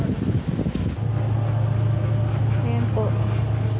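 Unsteady low noise, then about a second in a steady low engine hum sets in and holds, with faint voices in the background.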